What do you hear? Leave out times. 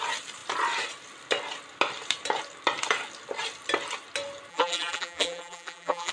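Mustard seeds, asafoetida and curry leaves sizzling and crackling in hot oil in a pan while a spatula stirs them: a tempering being fried till golden.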